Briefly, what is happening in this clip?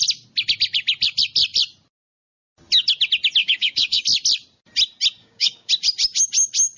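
A songbird singing rolling trills.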